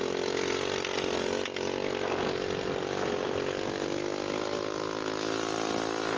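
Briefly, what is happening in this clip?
Honda XL trail motorcycle engine running at a steady speed while riding, heard from the rider's chest-mounted camera with wind and road noise.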